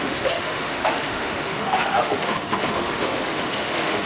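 Restaurant kitchen during service: a steady hiss of cooking and ventilation, with scattered clinks of pans and utensils.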